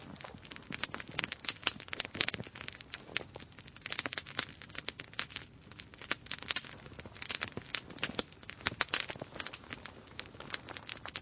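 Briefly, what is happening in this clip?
Wood campfire crackling and popping, with dense, irregular sharp snaps throughout.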